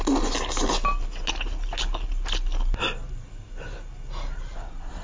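Close-miked chewing and eating sounds of a person eating, with scattered sharp clicks that are thicker in the first three seconds and fainter after.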